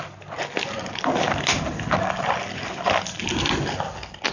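Black plastic courier bag crinkling and crackling as it is gripped and cut at its seal with a knife blade, with two sharp clicks, one about midway and one near the end.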